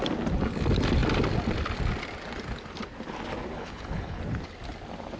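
Wind buffeting the microphone of a mountain bike rider's camera while riding a trail, with an uneven low rumble from the bike rolling over rough ground that swells about half a second in and again near the end.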